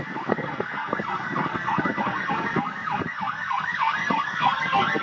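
Emergency vehicle siren in fast yelp mode, its tone rising and falling about three to four times a second, cutting off near the end. Short irregular pops sound underneath.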